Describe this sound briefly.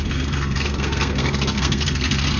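Car engine running steadily and loud, with a deep, even exhaust rumble.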